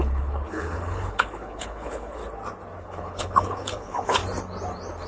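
Close-miked eating sounds of a person eating rice and pork curry by hand: chewing and wet mouth and lip clicks, a few of them sharp, over a low steady hum.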